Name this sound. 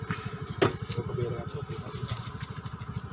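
engine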